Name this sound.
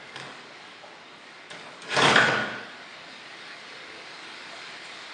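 dresser drawer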